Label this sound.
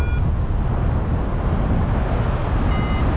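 variometer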